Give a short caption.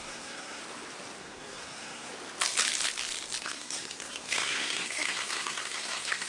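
Water running with a steady hiss.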